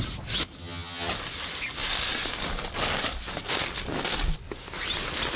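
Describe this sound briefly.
Irregular rustling, scraping and crackling of something being handled, with a few sharp clicks or snaps.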